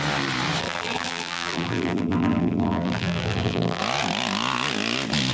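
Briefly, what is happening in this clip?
Sport quad ATV engines revving hard and easing off again and again as the quads race over a dirt motocross track, the pitch rising and falling with each throttle change.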